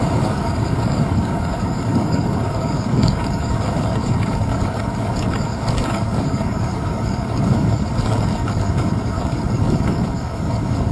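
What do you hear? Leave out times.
Wind buffeting a handlebar-mounted GoPro Hero 2 in its housing, mixed with tyre and road rumble from a bicycle rolling over asphalt: a heavy, fluttering low rumble, with a few sharp clicks and rattles from bumps in the road.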